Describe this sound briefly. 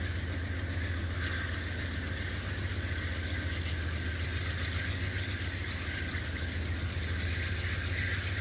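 Amtrak passenger coaches rolling past on the rails.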